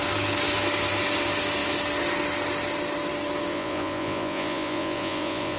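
Induction cooktop's cooling fan whirring steadily, with a constant electrical hum, as buttermilk is poured into the hot pan of besan and onion; the hiss eases slightly over the seconds.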